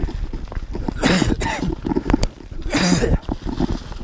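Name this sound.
cough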